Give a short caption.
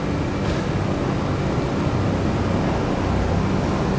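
Steady outdoor background rumble of distant traffic, with a faint low steady hum underneath.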